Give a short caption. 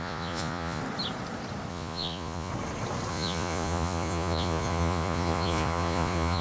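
A vehicle rolling along.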